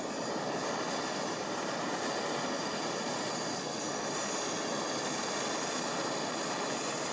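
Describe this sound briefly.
Handheld propane torch running with a steady roar, heating a battery cable terminal lug for soldering.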